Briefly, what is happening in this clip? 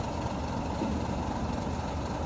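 Green first-generation diesel multiple unit running slowly into the station on its diesel engines.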